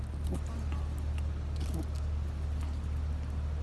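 Spitz puppy gnawing a twig: small scattered clicks and crackles of teeth on wood, over a steady low rumble.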